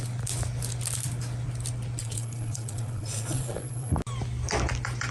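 Scattered light clicks and taps, with a quick run of sharper, louder clicks near the end, over a steady low hum.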